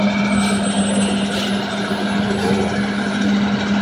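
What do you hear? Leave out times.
Front-loading garbage truck running close by, its engine and hydraulics holding a steady drone as the front forks take up and lift a steel dumpster.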